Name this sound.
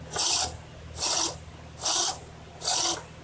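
servo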